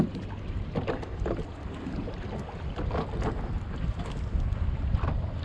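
Wind buffeting the microphone on a small fishing boat at sea, with a steady low rumble and scattered sharp clicks and knocks.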